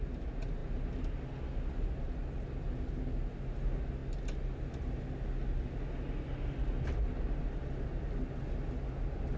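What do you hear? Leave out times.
Steady low drone of a one-ton truck cruising at highway speed, heard inside the cab: engine hum under road and tyre rumble.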